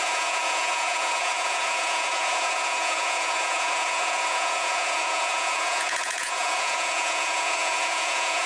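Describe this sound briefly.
Forge air blower running with a steady rushing noise.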